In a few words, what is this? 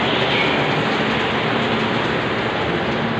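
background noise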